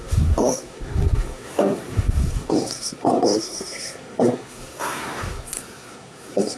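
Felt-tip marker writing on a whiteboard: a faint series of short strokes and squeaks, about a dozen, with brief pauses between them.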